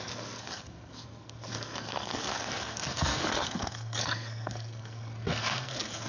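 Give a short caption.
A digging tool scraping and jabbing into soil full of broken glass and brick, with irregular crunches and scrapes and the odd clink of glass.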